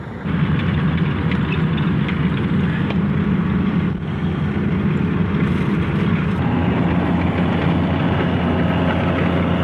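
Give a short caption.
Tracked armored vehicles, M113 armored personnel carriers among them, driving in a column across the desert.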